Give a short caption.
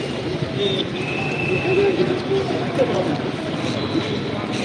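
Voices of a street crowd talking and calling out over one another.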